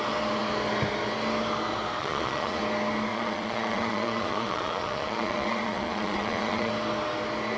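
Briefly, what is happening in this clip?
Upright vacuum cleaner running steadily with a constant motor whine.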